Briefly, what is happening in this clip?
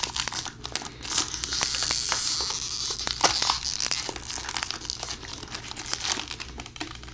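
Foil trading-card pack wrapper crinkling and tearing as it is ripped open by gloved hands, in many irregular crackles.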